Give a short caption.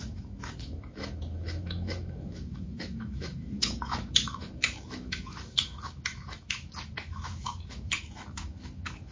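Raw cucumber being bitten and chewed: crisp crunching bites and many quick wet mouth clicks.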